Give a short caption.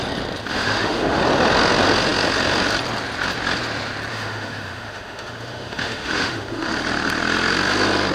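Suzuki LTZ 400 quad's single-cylinder four-stroke engine revving up and down as it is ridden around a dirt track.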